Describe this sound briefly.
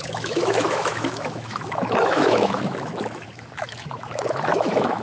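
Kayak paddle strokes: the blade dipping in and pulling through calm water with a splash and drip.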